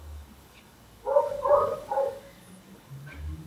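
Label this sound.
dog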